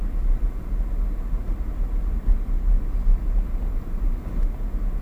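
Low, steady rumble of a vehicle driving on a snow-covered road, heard from inside the cabin.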